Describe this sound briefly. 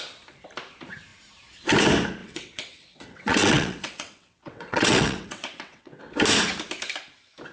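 1980 Kawasaki KDX175 two-stroke single being kicked over again and again with the throttle held open and a compression gauge in the spark-plug hole: a compression test.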